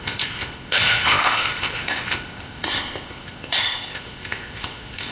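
Metal spoons and chopsticks clinking against ceramic bowls during a meal: a few sharp clinks with a short ring, the loudest about half a second in.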